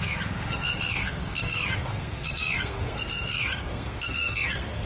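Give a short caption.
A bird calling over and over.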